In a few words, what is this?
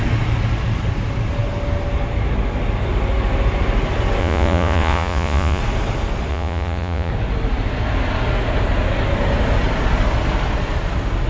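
bus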